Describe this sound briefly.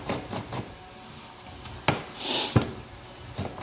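Small metal clicks, taps and rubbing as an oil filter cutting tool is adjusted by hand, its threaded screw backed off and the used oil filter set into its jaws on the bench. A few short sniffs come in between.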